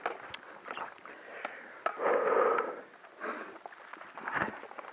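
Rustling and scraping of a player moving on foot through forest undergrowth, with scattered sharp clicks and knocks of gear and camera handling. A louder rustle comes about two and a half seconds in.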